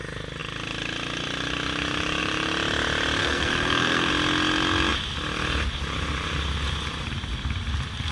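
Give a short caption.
Motorcycle engine running underway with wind rumble on the microphone.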